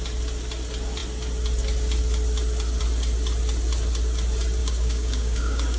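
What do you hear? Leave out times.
Electric oven running with a steady low hum under a fast, even ticking, typical of its dial timer counting down.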